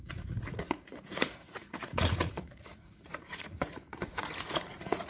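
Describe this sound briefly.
Unboxing handling noise: a cardboard box and its contents being handled.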